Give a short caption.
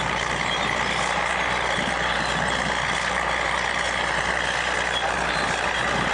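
Crawler tractor's diesel engine running steadily under load while pulling a multi-furrow plough.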